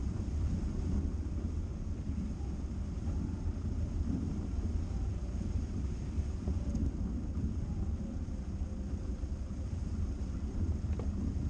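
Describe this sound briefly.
Dacia Duster driving: a steady low rumble of engine and tyres that holds even throughout.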